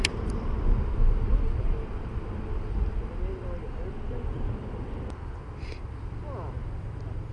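Low rumbling noise on a chest-mounted camera's microphone while an angler winds in a cast on a baitcasting reel, slowly fading, with one sharp click about a quarter second in.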